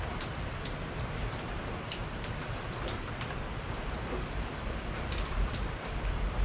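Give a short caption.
Steady rain falling on a porch, with many sharp close drops striking the surface at irregular moments over a low rumble.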